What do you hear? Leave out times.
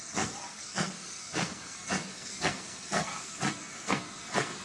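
Steam locomotive pulling away from a standstill.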